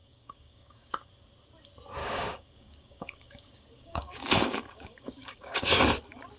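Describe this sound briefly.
A person eating spicy chicken feet with noodles close to the microphone.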